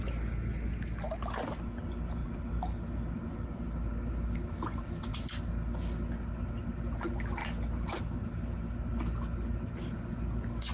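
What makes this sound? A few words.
water splashing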